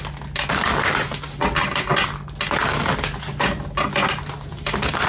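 A run of irregular clicks and taps from oracle cards being handled and shuffled on a table.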